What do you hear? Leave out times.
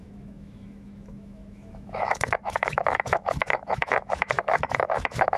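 Stone grinding on stone: a flat grinding stone and stone roller (sil-nora) crushing whole garam masala spices (cinnamon, cardamom, cloves) into a paste.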